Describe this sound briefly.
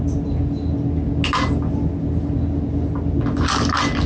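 Measuring spoons on a ring clicking and knocking while salt is measured out.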